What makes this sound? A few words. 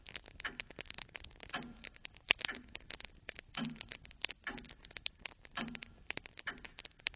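clock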